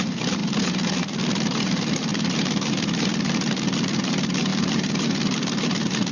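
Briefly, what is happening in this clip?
Original Curtis Smith V-12 aero-type engine of the 1918 Miss Detroit III hydroplane idling through open, unmuffled exhaust stacks, a loud, steady train of firing pulses.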